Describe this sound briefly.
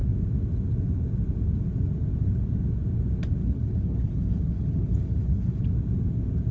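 Airliner cabin noise on final approach: a steady low rumble of engines and rushing air heard from a window seat, with a couple of faint clicks.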